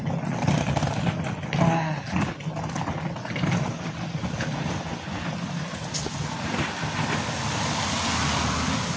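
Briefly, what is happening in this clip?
Street traffic: a motor vehicle goes by.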